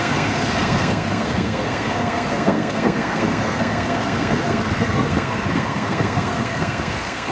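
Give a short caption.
Three-cylinder LNER Peppercorn A1 Pacific steam locomotive 60163 Tornado moving slowly at close range.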